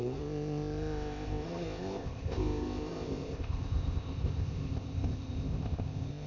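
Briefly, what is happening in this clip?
Suzuki GSR750's inline-four engine on the move, heard from the back of the bike.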